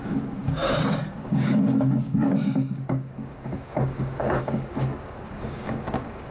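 Handheld wire cutters snipping and crunching at the braided fibre strap of a Litelok flexible lock: a series of separate short cuts, with a steady low hum underneath.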